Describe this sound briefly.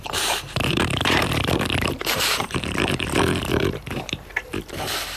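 A French bulldog licking a wet spot on wooden deck boards: irregular wet licking and sniffing close to the ground.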